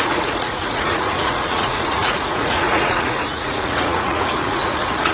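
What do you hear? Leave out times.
A miniature model concrete mixer running, its drum turning with a steady mechanical noise.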